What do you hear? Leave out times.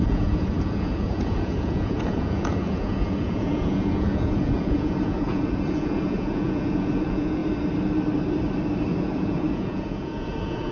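Electric locomotive standing at the platform, its blowers and auxiliary machinery running with a steady rumbling hum.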